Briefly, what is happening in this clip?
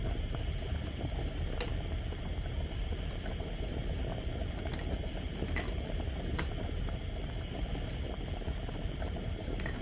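Toy cooktop with a misting pot making a steady bubbling, boiling sound.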